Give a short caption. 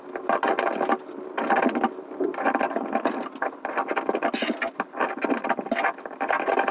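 Thin steel transformer core laminations clinking and scraping as they are slid one by one into the wound coil of a small transformer being rebuilt: a long run of quick, light, irregular metallic clicks.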